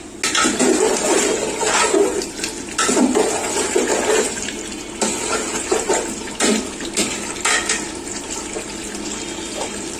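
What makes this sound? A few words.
spatula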